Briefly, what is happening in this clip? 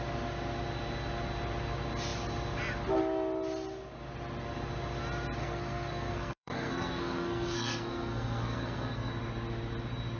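Trinity Railway Express commuter train's diesel locomotive running at a station, a steady low engine drone.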